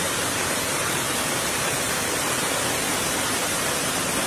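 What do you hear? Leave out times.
Waterfall: a steady rush of falling water.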